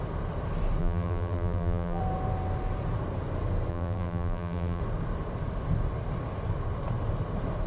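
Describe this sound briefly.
MG Astor driven fast on a race track, heard as steady engine and road noise.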